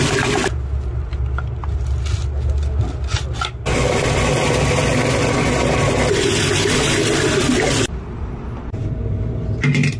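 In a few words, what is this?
tap water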